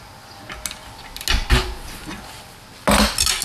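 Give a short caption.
Steel bicycle tools clinking and knocking against a Shimano 105 cassette as a lockring tool, chain whip and wrench are fitted and worked to loosen the cassette lockring. Scattered metallic clicks and clanks.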